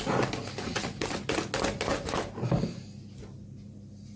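Hand whisk beating runny cake batter in a plastic mixing bowl: a quick run of clicking, scraping strokes about four a second that stops about three seconds in.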